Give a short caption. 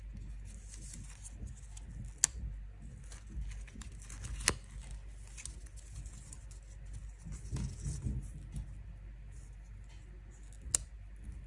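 Paper wrap on a coiled braided USB-C cable being rustled and torn by hand, in irregular bursts with scattered sharp clicks and taps of the cable and its cardboard box.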